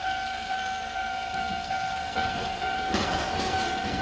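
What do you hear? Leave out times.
Japanese level-crossing alarm ringing with steady tones.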